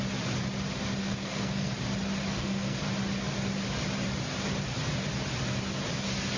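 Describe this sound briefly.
Industrial vacuum conveying system for beef feet running: a loud, steady machine drone with a constant low hum.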